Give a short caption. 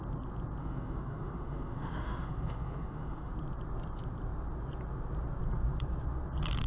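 A car's road noise heard from inside the cabin while driving at about 40 mph: a steady low rumble of tyres and engine. Short sharp rattles or thumps cut through it a few times.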